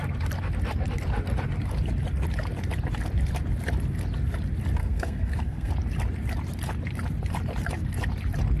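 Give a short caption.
Dog lapping and slurping water from a plastic bottle held to its mouth, with water spilling and dribbling onto the ground. It makes a quick, irregular run of wet clicks over a steady low background hum.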